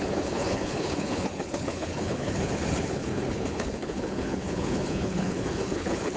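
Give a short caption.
Freight train's cars rolling past close by: a steady, loud rumble and clatter of steel wheels on the rails.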